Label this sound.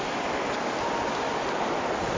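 river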